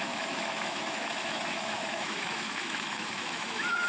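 Ground-level jet fountains of a splash pad spraying water that splashes back onto the wet paving: a steady rushing of water.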